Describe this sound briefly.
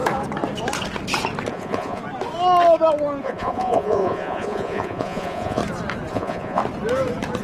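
Pickleball paddles popping against the plastic ball through a doubles rally, sharp hits repeating with others from neighbouring courts, over background chatter of players.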